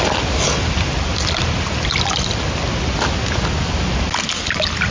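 Cubes of raw breadfruit being washed by hand in water in a clay pot: short splashes and drips as the pieces are stirred and lifted, about one every second.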